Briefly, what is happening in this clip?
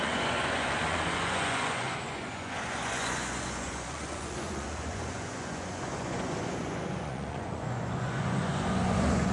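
Heavy trucks towing large race car transporter trailers drive past one after another, with diesel engines running, tyre noise on the road and surrounding traffic. The sound changes abruptly a few times as one pass gives way to the next.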